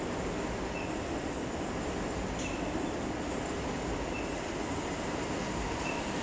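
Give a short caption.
PKP Intercity ED161 Dart electric multiple unit moving along an underground platform.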